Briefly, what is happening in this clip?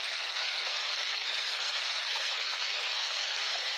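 A small stream cascading over rocks.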